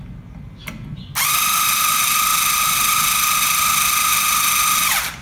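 A small cordless electric screwdriver runs at one steady speed for about four seconds, a high whine that winds down as it stops, driving the lower adjusting screw of a hand-operated pellet mould press back to its starting position. A small click comes just before it starts.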